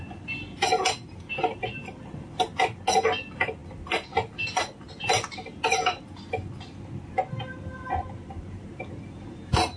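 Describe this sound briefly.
Peanuts being stirred in hot oil in a metal pan: a spoon clinks and knocks against the pan in an irregular run of sharp strikes.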